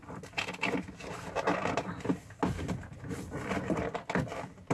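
Cardboard advent calendar door being pried open by hand and the item inside worked loose: scraping and rustling of cardboard, with several sharp clicks and taps, three of them standing out in the second half.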